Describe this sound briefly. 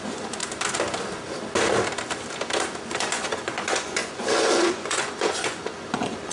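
Clicks and knocks of parts being handled on a disassembled Sony Laserdisc player.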